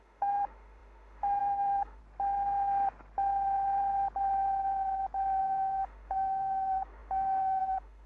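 A single steady beep tone keyed on and off about once a second over radio hiss: two short beeps, then a run of longer tones that fill most of each second. The pitch sags slightly towards the end.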